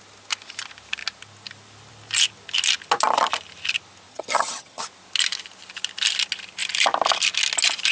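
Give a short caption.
Plastic pieces of a Square-2 twisty puzzle clicking and clattering as the puzzle is taken apart by hand and the pieces are prised out and handled.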